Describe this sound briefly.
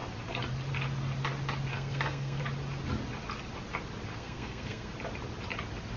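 A man eating close to the microphone: chewing with irregular wet mouth clicks and spoon clicks.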